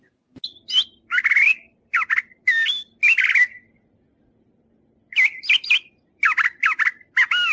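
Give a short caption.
A thrasher (huitlacoche) singing.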